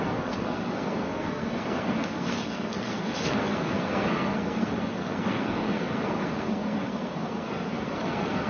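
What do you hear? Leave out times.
Steady engine and road noise heard inside a car cabin while driving slowly through a blizzard, with wind against the car and a few faint scattered ticks.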